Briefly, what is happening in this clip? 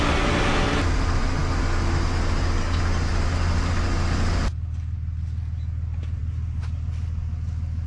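Step van's engine and road noise heard from inside the cab while driving, a steady low drone.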